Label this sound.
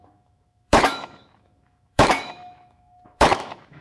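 pistol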